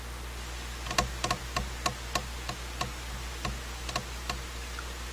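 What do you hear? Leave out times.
Light tapping.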